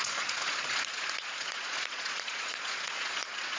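Congregation applauding, a dense patter of clapping, with a run of louder, sharper single claps about three a second standing out over it.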